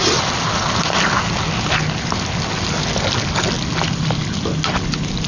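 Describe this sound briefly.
Stir-fried water spinach bubbling and sizzling in a soot-blackened wok over a wood fire while it is stirred with a wooden stick, with scattered sharp crackles and ticks through the steady sizzle.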